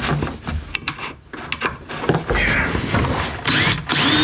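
Clicks and knocks of a cordless drill and a self-tapping screw being set against an aluminium drawer-runner frame, then about four seconds in the drill spins up and runs steadily, driving the screw in.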